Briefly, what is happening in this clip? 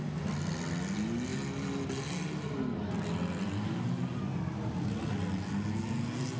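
Several compact demolition derby cars' engines running and revving together, their pitch rising and falling over one another.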